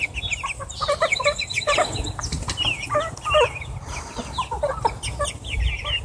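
A flock of young chickens peeping and clucking softly, many short falling peeps overlapping throughout.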